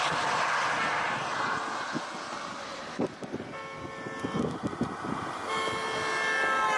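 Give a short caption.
A vehicle engine runs with a steady low hum under wind and road noise.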